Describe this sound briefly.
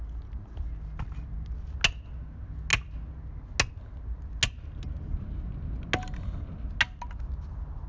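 Hammer striking the broken plastic and metal parts of an internet camera.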